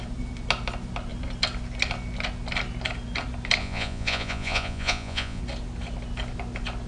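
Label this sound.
bolts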